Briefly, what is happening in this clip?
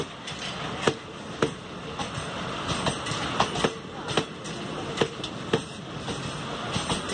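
Passenger coaches rolling past close by, their wheels clicking steadily over the rail joints.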